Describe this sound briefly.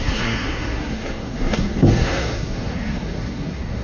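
A person breathing hard through the nose, two breathy puffs.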